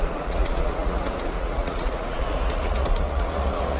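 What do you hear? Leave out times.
Scattered sharp hand slaps and claps over a steady low rumble and dense background noise.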